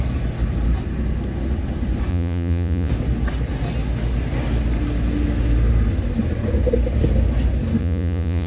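Mitsubishi L300 FB light truck driving slowly along a street: a steady low engine and road rumble.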